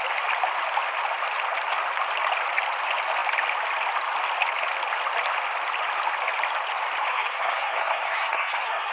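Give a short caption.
Shallow stream flowing steadily over rocks and stones, its water splashing and gurgling without a break.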